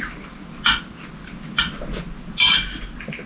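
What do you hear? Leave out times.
Forks and spoons clinking and scraping against china plates and bowls while two people eat, with faint chewing sounds.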